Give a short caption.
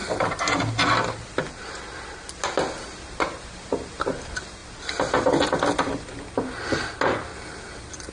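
Irregular clattering and clicking of tools and small metal parts being handled on a wooden workbench.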